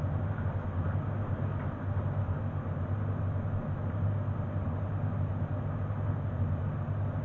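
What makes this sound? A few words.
washing machine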